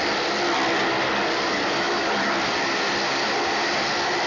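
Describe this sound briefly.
Cars and motorcycles running around the vertical wooden wall of a well-of-death arena, a loud, steady engine drone.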